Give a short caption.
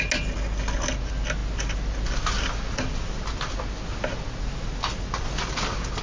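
Small hand tools clicking and scraping against a steel valve-radio chassis and its wiring, in scattered light clicks over a steady low hum.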